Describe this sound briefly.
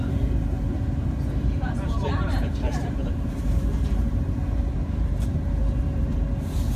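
A canal boat's engine running steadily under way, a low rumble with a constant hum, heard from inside the boat's cabin.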